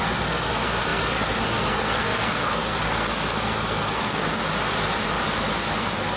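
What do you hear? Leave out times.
Helicopter idling on the pad, its engine running steadily and its main rotor turning slowly: a constant drone with a low hum that does not change.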